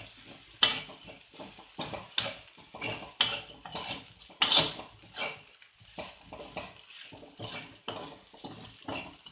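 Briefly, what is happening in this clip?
Wooden spatula scraping and knocking against a metal wok as rice is stir-fried, over a light frying sizzle.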